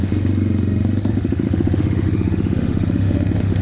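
Motorcycle engine running steadily, with a rapid low pulsing.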